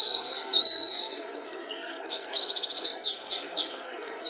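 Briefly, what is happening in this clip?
Spring dawn chorus: several songbirds singing at once, with rapid trilled and chirping phrases following one another over a faint steady hiss.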